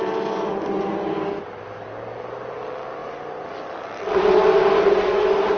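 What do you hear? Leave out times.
A pack of Formula Renault 2.0 single-seaters racing, their four-cylinder engines revving high with the pitch rising and falling as they accelerate, change gear and pass.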